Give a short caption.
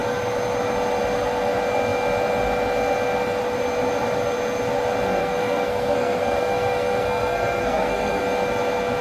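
Small electric blower running steadily: a constant motor hum and whine over a rush of air, feeding air into a bucket of glowing charcoal briquettes.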